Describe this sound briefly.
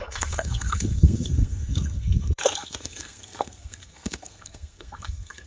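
Carp splashing and thrashing in a plastic basin of water, with sloshing under a low rumble.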